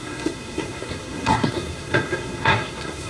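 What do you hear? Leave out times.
Close-miked chewing of cheesy bread, with small wet mouth clicks.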